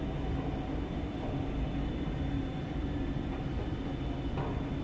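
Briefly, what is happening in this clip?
Steady indoor shopping-mall hum: a constant low mechanical drone with faint steady higher tones, unchanging throughout.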